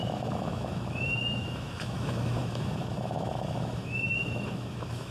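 Chickens resting in a cargo truck, faint and settled: a soft low purring murmur with four short high peeps spread through.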